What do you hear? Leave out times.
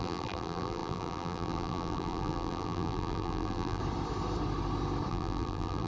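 JCB 3DX backhoe loader's diesel engine running steadily under load while the backhoe digs and swings.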